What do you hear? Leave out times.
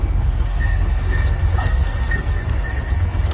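Steady high-pitched drone of insects, with a few held whistled bird notes coming and going and a low rumble underneath; faint scattered clicks.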